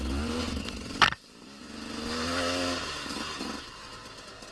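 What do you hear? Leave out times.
2014 KTM XC-W 250 two-stroke dirt bike engine being ridden, its pitch rising and falling several times as the throttle is opened and backed off.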